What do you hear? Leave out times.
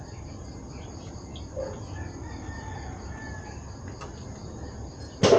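Rural yard ambience: a steady, high, pulsing insect chorus, with chickens clucking now and then.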